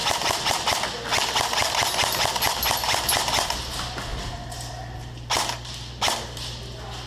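Airsoft guns firing in rapid semi-automatic shots, a quick string of sharp cracks about six a second that stops a little before halfway, followed by two single shots later on.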